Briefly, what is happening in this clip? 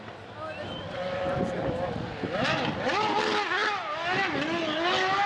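Lotus Renault R31 Formula One car's 2.4-litre V8 doing donuts, its engine pitch wavering rapidly up and down as the throttle is worked.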